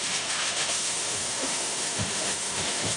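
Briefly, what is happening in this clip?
Crushed malt grain pouring from a bag into a steel mash tun.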